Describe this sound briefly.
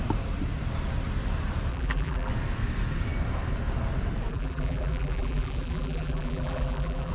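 Steady low rumbling outdoor noise that neither rises nor falls, with no distinct events in it.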